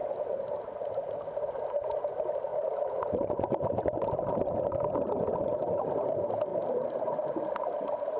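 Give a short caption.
Underwater ambience picked up by a camera filming on a coral reef: a steady, muffled water noise with scattered faint clicks.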